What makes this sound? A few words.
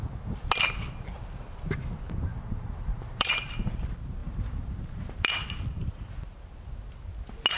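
baseball bat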